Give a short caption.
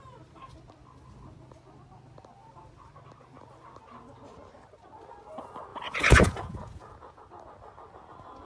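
Hen clucking over and over while sitting on her nest.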